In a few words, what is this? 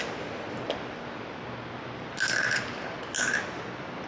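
crisp food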